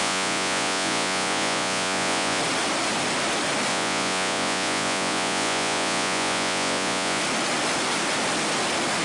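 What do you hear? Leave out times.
Loud, steady rush of fast-flowing water, an even roar with no breaks.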